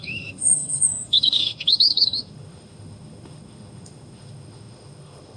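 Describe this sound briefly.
European robin singing.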